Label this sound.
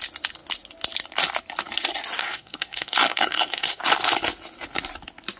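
booster pack wrapper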